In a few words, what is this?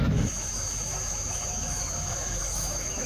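insect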